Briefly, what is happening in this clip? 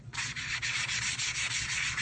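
Ink blending tool rubbed and dabbed over the surface and edges of a piece of paper.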